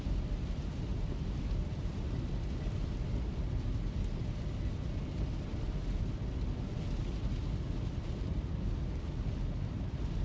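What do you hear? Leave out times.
Steady low rumble of a car's engine and tyres on a wet road, heard inside the cabin, with the hiss of rain on the car.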